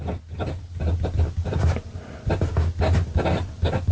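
A 3D-printed fountain pen with a fine Jowo #5 nib writing on grid paper: the nib scratches lightly across the paper in short, irregular strokes as letters are formed.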